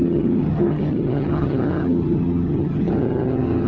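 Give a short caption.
Dirt bike engine on the track, revving up and dropping back again and again as the throttle is opened and shut through jumps and turns.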